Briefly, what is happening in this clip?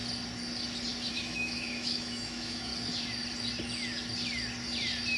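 A steady, high insect chorus over a low steady hum.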